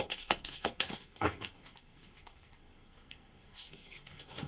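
A deck of Romance Angels oracle cards being shuffled by hand: a quick run of soft card flicks and slaps for about a second and a half, a short lull, then more card handling near the end as a card is pulled out.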